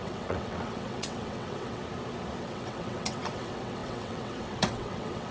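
A metal spoon clinking against a wok as shrimp and tomatoes are stirred: a handful of short, sharp clinks, the loudest near the end, over a steady background hiss.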